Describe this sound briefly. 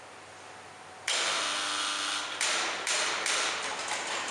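Steel ladle bail and crane chain clanking and scraping as the bail is lowered against the ladle's friction brake.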